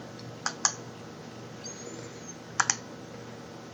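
Two faint double clicks of a computer mouse, about a second in and again near three seconds, over near-silent room tone.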